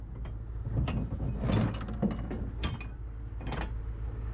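Rusty steel rods and bolts in a pile of scrap clinking against each other and against other scrap metal as they are handled: several sharp metallic clinks, the loudest about one and a half and two and a half seconds in, over a steady low hum.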